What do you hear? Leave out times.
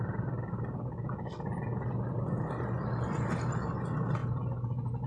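Lionel tinplate freight train rolling past on three-rail track: a steady motor hum and wheel rumble, with a few light clicks from the wheels over the track.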